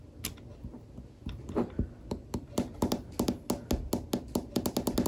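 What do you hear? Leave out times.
Fingertips tapping repeatedly on the glass screen of an iPhone 4S, which is stuck on its boot logo.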